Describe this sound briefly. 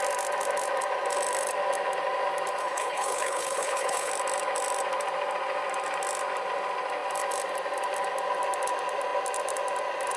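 A 24-volt rotary inverter (motor-generator) from 1945 running steadily: a hum of several held tones with a rough, crackling rasp over it. The rasp is brush noise, which the owner puts down to brushes that need cleaning.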